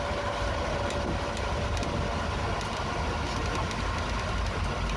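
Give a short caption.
City bus on the move: a steady rumble of engine and road noise.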